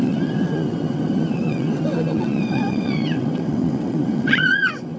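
A toddler's thin, high-pitched cries and gliding squeals, ending in one loud short squeal about four and a half seconds in, over the steady noise of an airliner cabin.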